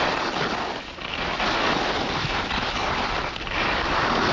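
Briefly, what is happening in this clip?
Skis carving and scraping over hard-packed snow at speed, a continuous rough hiss that dips briefly between turns, mixed with heavy wind buffeting on the microphone.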